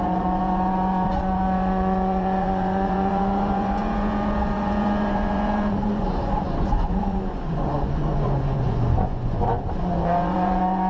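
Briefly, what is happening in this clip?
Citroën Saxo VTS rally car's 1.6-litre four-cylinder engine pulling hard, heard from inside the cabin. The note falls away between about a third and half way in as the car slows.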